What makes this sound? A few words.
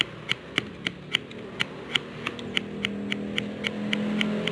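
pencil sharpening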